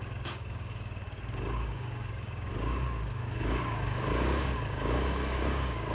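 Piaggio Liberty scooter's single-cylinder four-stroke engine running steadily, freshly rebuilt with a new piston after losing compression, and running quietly. The sound swells somewhat in the middle, and there is a sharp click just after the start.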